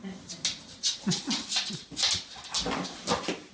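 A bulldog biting and shoving a rubber balloon across a wooden floor: an irregular run of sharp taps, squeaks and claw clicks, with a few short whimpers and grunts from the dog.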